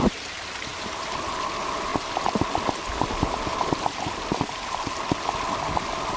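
Steady hiss of water with many small drips and ticks through it; it stops abruptly near the end.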